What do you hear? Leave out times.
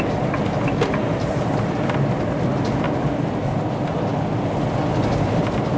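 Steady road and engine noise inside a motorhome's cab while it is being driven.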